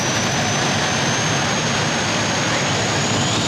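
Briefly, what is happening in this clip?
Three Isotov TV2-117 helicopter gas turbines of a modified pulling tractor running with a loud, steady jet roar and a high turbine whine.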